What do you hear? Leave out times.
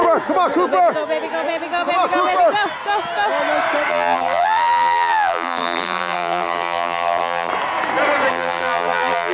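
Football spectators shouting and cheering over one another during a scoring play, a two-point conversion catch.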